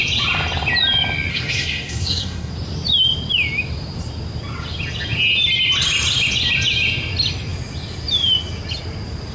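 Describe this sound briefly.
Songbirds singing.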